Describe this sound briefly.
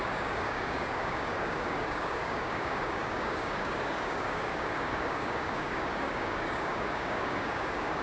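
Steady, even rushing noise with no distinct events or bird calls.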